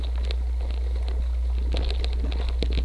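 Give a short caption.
Bike-mounted Cycliq camera recording a steady low electrical hum with a faint steady tone, with scattered clicks and rattles as the cyclocross bike rolls over a rocky dirt trail.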